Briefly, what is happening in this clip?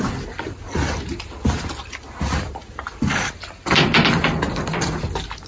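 Footsteps and scuffs on a concrete tunnel floor at an irregular walking pace, with a few sharper knocks.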